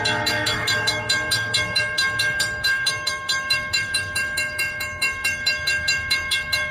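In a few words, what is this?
crossing bell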